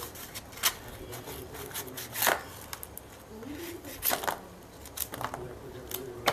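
A small kitchen knife cutting through the firm flesh and fibrous husk of a palmyra palm fruit, making a handful of short, crisp cutting sounds a second or so apart.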